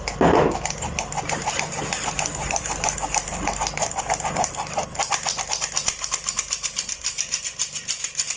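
Hand-operated stainless steel flour sifter being worked over a metal bowl, its mechanism clicking fast and evenly, about seven clicks a second, as flour is sifted through. A single loud knock comes about half a second in.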